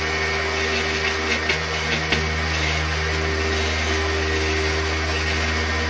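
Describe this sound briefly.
Mini benchtop wood lathe motor running steadily while a chisel cuts the spinning wooden blank.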